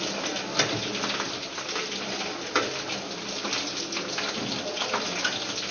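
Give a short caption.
Chicken 65 pieces deep-frying in hot oil in a metal kadai: a steady sizzle full of small crackles.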